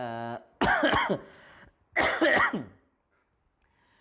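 A person coughing twice, two rough, throaty coughs about a second and a half apart.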